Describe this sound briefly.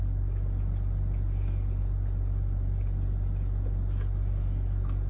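A few faint, scattered crackles and snaps of peanut shells being split open by hand, over a steady low hum.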